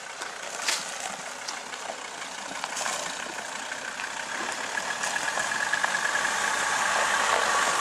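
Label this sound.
SUV engine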